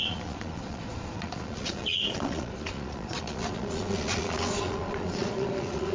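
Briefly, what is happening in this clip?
Plastic fork scraping and tapping in a styrofoam takeout container while scooping up rice, with many short clicks and scrapes and a few brief high squeaks.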